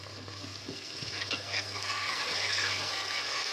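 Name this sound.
frying sizzle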